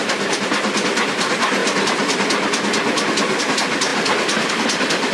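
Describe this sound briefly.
GWR 4575-class 'Small Prairie' 2-6-2T steam tank locomotive running, heard from its cab: a loud, steady mix of steam hiss, engine and wheel-on-rail clatter.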